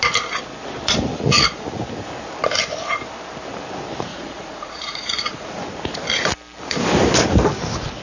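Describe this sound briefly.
A spoon scraping and knocking against a mixing bowl and a metal loaf pan as thick bread batter is scooped into the pan.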